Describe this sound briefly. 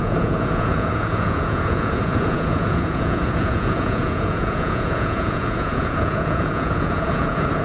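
Steady, unbroken engine and road noise of a Honda Phantom TA200 cruiser motorcycle riding at highway speed, picked up by an action camera mounted on the bike.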